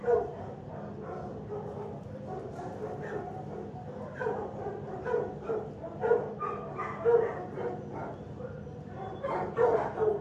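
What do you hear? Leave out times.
Many shelter dogs barking at once in a kennel block, a dense and unbroken run of overlapping barks.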